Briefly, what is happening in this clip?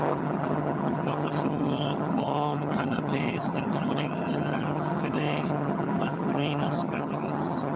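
Steady in-flight cabin noise of a Boeing 777-300ER: the rush of airflow and engines.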